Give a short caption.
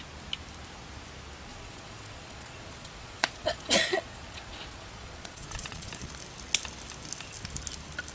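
Small wood fire crackling under a rack of grilling frogs, with scattered pops.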